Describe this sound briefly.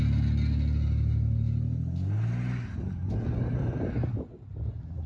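Pickup truck engine running close to the microphone with a steady note.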